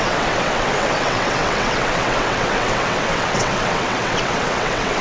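Steady rushing outdoor ambience in open countryside, with a few faint high chirps.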